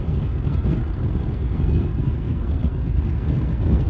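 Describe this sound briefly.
Steady low road and tyre rumble inside the cabin of a moving electric car.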